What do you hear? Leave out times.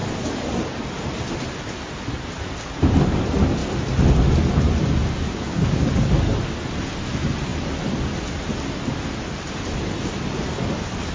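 Thunderstorm: steady rain with rolling thunder.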